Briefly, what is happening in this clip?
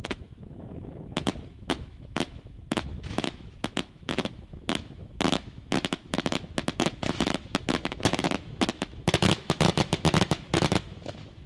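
Fireworks display going off.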